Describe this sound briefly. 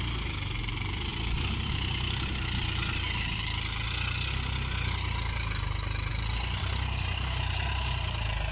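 Mahindra Yuvo Tech Plus 415 DI tractor's four-cylinder diesel engine running steadily while pulling a tillage implement through the soil.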